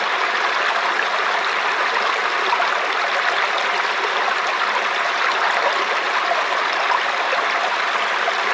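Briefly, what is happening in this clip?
Small forest stream running over rocks and a low cascade: a steady rush of flowing water with scattered small splashes.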